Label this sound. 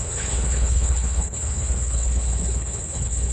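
insects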